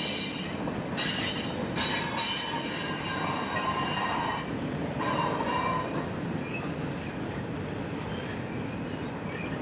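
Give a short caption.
Freight cars of a passing train rolling over the rails.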